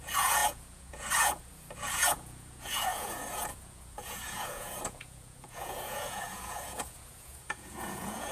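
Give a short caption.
Wood being scraped by hand.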